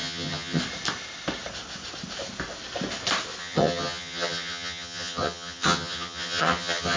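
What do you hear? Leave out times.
Burnishing tool rubbing and pressing along the edges and corners of a chipboard box: an irregular string of short scraping strokes and light taps as the joined corners and strips are burnished down.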